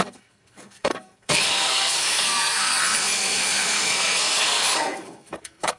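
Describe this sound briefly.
Bench table saw cutting through a thick block of wood.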